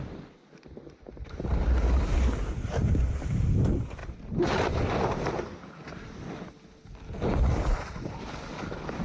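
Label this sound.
skis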